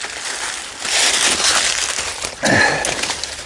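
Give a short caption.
Dry fallen leaves and brush crunching and crinkling as someone shifts their footing among them.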